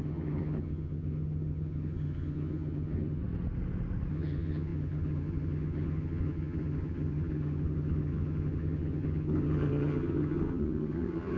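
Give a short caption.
Suzuki GSX400F inline-four engine heard from on the motorcycle.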